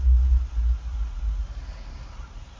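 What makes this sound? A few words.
rumble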